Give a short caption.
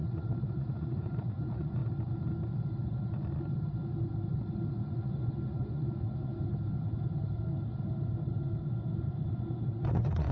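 Boeing 777-200 engine and airflow noise heard inside the cabin: a steady loud drone with a few steady humming tones.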